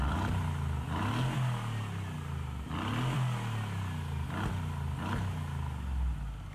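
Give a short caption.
Mercedes G-Wagon 4x4 squared's 4.0-litre twin-turbo V8, heard at the tailpipes of an Agency Power valvetronic exhaust with its valves open, revved several times, each rev rising and falling in pitch.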